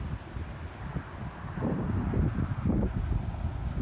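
Wind buffeting the camera microphone, a gusty low rumble that grows stronger about two seconds in.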